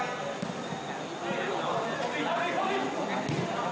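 Football kicked on artificial turf: a light thud about half a second in and a sharper one near the end, amid players and onlookers calling out.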